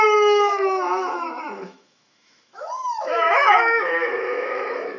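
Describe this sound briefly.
Husky howling: one long howl that slowly falls in pitch.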